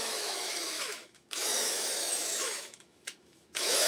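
Bosch GSB 16 RE corded impact drill's motor running at speed in on-off test bursts: it winds down and stops about a second in, runs again, winds down near three seconds, gives a brief blip, then spins back up near the end. The drill works normally again after a broken power-cord wire was reconnected in its plug.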